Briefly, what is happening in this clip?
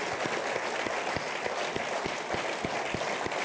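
Audience applauding.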